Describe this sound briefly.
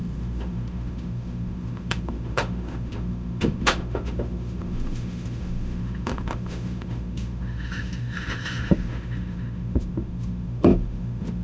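Hands wrapping tape around the ends of Dyneema line and scissors cutting them.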